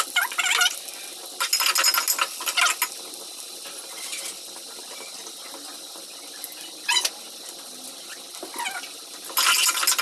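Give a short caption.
Sliced onions sizzling as they fry in oil in a metal pot, broken by several bursts of a metal slotted ladle scraping and clattering against the pot as the onions are stirred.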